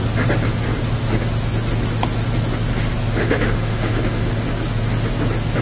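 Zebra V-301 fountain pen's hooded fine nib writing on lined paper: faint, short scratchy strokes and light ticks as words are written.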